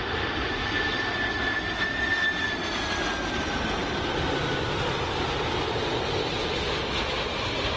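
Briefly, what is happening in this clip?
Boeing 747-400's four jet engines on final approach.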